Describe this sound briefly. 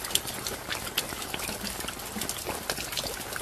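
Steady rain falling, a dense patter of close drops over a constant wash, with water trickling and running.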